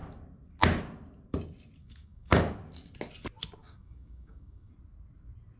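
Firewood being broken up for a fire: four heavy thunks roughly a second apart, then a quick run of lighter knocks.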